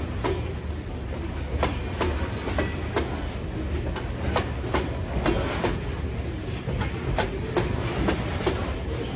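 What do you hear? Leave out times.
A slow freight train of covered hopper cars rolling past.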